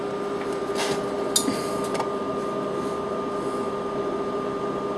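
Steady low electrical hum with a faint whine in a small room, broken by a few soft short clicks or rustles about a half and one and a half seconds in.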